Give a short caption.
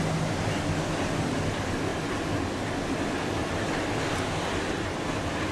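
Walt Disney World Mark VI monorail train passing along its elevated concrete beam: a steady electric hum within a loud, continuous rush, with fountain water adding to the noise.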